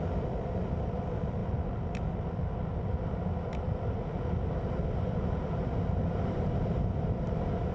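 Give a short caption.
Steady rush of wind over the onboard camera microphone of a Hobbyking Cloud Surfer RC glider flying with its electric motor cut.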